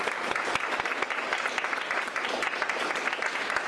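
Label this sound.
applause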